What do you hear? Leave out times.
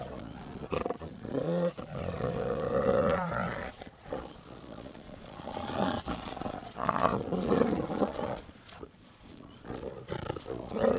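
Gray wolves vocalizing in an excited pack greeting.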